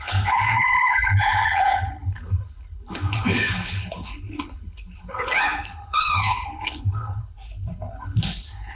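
A rooster crows once near the start, one long call lasting about a second and a half. A few short chirps that rise and fall in pitch follow about halfway through, with scattered small clicks.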